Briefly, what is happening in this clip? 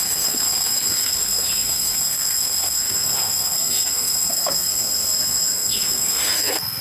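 Eel and banana-flower milk soup simmering in a pan over a wood fire, a steady hiss with small crackles, under the steady high-pitched drone of insects.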